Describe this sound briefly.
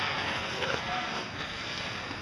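Ice hockey play in a rink.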